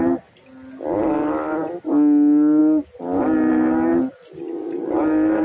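Frog calling repeatedly in a drain: about five loud, pitched calls, each lasting under a second, with short gaps between them.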